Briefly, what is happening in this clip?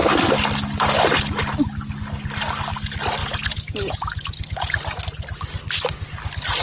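Shallow muddy water splashing and sloshing as a woven bamboo basket is scooped through it and lifted out by someone wading barefoot.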